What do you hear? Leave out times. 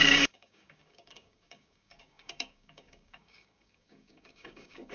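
Metal parts and a three-jaw lathe chuck being handled: scattered clicks, taps and scraping.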